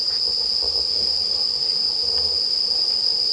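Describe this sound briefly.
Night insects trilling in one continuous, steady high-pitched chorus.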